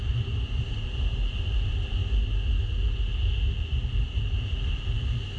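Panga boat running at speed under outboard power: a steady low rumble of wind and rushing water, with a steady high whine.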